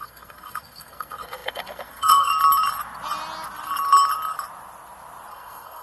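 Goat bleating: a loud call about two seconds in, a shorter wavering call just after, and a second loud call about four seconds in.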